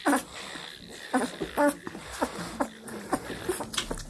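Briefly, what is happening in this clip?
Irish Wolfhound puppy suckling from a feeding bottle.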